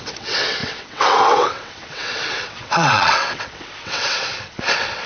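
A man breathing hard after a steep uphill climb, about one breath a second. There is a louder breath about a second in, and a voiced sigh that falls in pitch about two and a half seconds in.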